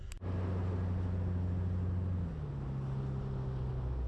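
Outboard motor of a small aluminium tinny running steadily under way, its note dropping a step about halfway through and again near the end as the throttle is eased back.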